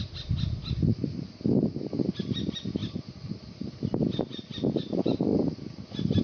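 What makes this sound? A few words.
kestrel chick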